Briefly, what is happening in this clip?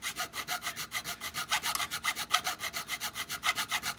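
Thin hand file stroking quickly back and forth across an antique bit key held in a vise, cutting the slot in the bit so the key clears the lock's lever. The filing comes in two runs of fast, even strokes.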